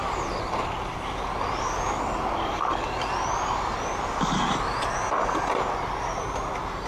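Electric radio-control touring cars racing on asphalt: thin high motor whines that rise in pitch as the cars accelerate, over a steady hiss, with a few sharp knocks, the loudest about five and a half seconds in.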